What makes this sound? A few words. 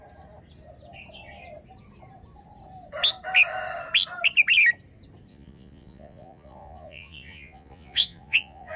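bulbul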